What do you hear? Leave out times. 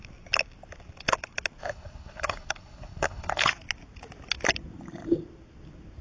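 Small waves slapping and splashing against a waterproof camera bobbing at the waterline, about a dozen sharp irregular splashes.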